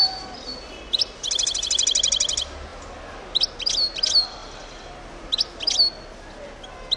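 Caged European goldfinch calling: sharp, short high notes that drop at the end, and twice a rapid buzzy trill lasting about a second.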